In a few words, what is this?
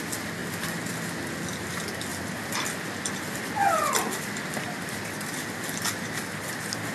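puppy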